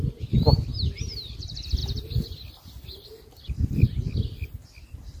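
Small birds calling: a few quick high chirps, then a short rapid trill about one and a half seconds in. Bursts of low rumble come and go underneath.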